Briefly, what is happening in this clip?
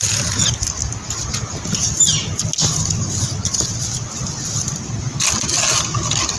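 Dry sticks and paper being handled and packed into a brick rocket stove: irregular rustling and scraping, with sharp clicks and knocks as the twigs are stacked against the bricks.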